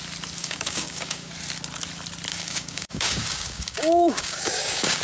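Crackling rustle of leaves and twigs, then bare feet stepping on dry fallen leaves with a few sharp crunches, and a short voiced sound about three and a half seconds in.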